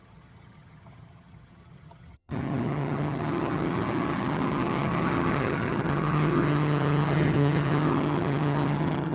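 A low steady hum, then, after a sudden cut about two and a half seconds in, an off-road vehicle's engine working hard on a trail, its pitch and loudness climbing to a peak about seven and a half seconds in and then easing off a little.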